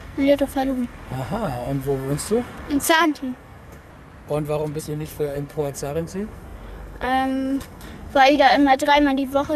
zarrentin - auf dem bolzplatz
Produktion: Deutschlandradio Kultur/Norddeutscher Rundfunk 2009
Zarrentin, Germany, 8 August